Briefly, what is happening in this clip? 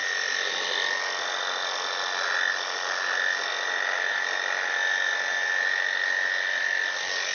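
Electric dog grooming clippers running steadily with a high whine, shaving a standard poodle's coat.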